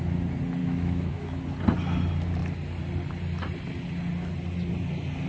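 Suzuki 140 outboard motor idling with a steady low hum, quiet enough to go unnoticed. A single sharp knock about one and a half seconds in.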